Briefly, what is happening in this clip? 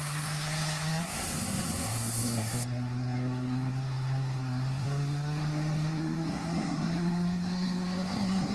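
Turbocharged diesel pickups pulling a sled. For most of the run one engine is held at steady high revs.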